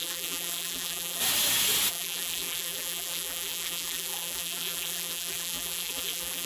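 Steady high-pitched hiss of background noise.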